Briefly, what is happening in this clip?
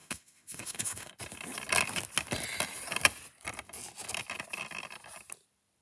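Clear plastic DVD case handled in the hands.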